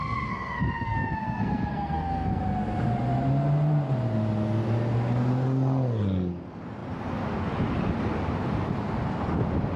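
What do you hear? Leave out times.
Fire engine responding with its siren: a short horn blast.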